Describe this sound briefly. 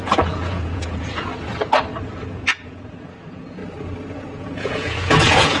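A car tyre crushing a plastic container.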